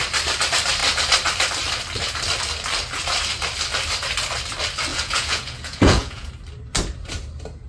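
Ice rattling hard inside a cocktail shaker shaken at a fast, even rhythm, about five strokes a second. The shaking stops about five and a half seconds in with a loud knock, and a lighter knock follows about a second later.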